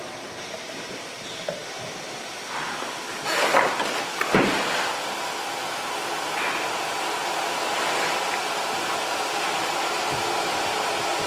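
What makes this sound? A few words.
coffee grinder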